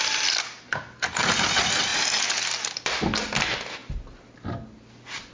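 Cordless impact wrench hammering lug nuts loose on a car wheel, in two bursts: one at the start and a longer one from about a second in to about three seconds. Sharp metallic clicks and knocks follow as the nuts and the wheel are handled.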